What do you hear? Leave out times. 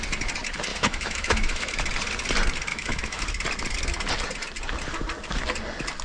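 Mountain bike riding down a rough dirt trail: the bike rattles and knocks irregularly over the bumps, over tyre noise and a low wind rumble on a helmet-mounted action camera.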